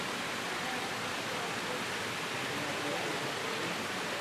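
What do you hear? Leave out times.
Water falling in many thin streams from a tiered wall fountain and splashing into a pond: a steady, loud rushing splash.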